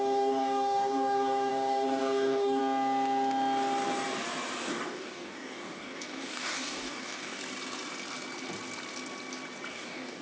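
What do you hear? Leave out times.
CNC milling machine's end mill cutting billet aluminum under coolant spray.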